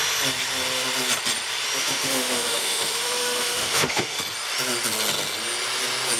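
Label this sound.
power tool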